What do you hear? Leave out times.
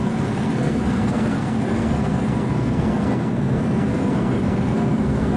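Cog railway train's engine running steadily as the train climbs, heard from inside the passenger car: a loud low drone with a held hum.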